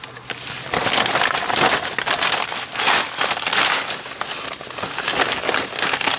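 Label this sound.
crawling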